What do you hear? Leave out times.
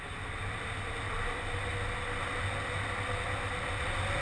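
ParkZone Radian RC motor glider's electric motor and propeller whining.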